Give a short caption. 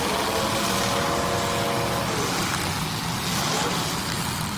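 Engines of several full-size demolition derby cars running and revving, their pitch rising and falling again and again over a steady loud din.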